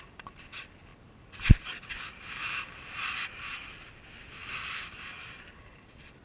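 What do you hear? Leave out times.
Irregular scraping and rustling close to a body-worn action camera as a person moves about, in clusters separated by short lulls, with three sharp knocks.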